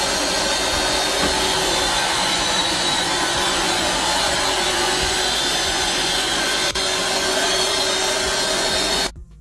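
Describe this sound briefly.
Upright carpet-cleaning extractor's vacuum motor running loud and steady with a hum beneath it, sucking flood water out of a soaked carpet.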